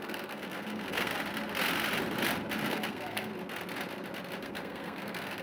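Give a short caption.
Inside an Ikarus 280 bus on the move: its diesel engine running under a steady noise of road and body, with frequent small rattles and knocks.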